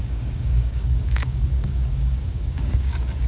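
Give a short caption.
Stainless steel scoop cutting and scraping through kinetic sand.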